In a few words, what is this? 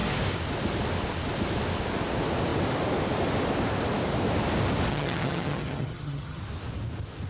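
sea waves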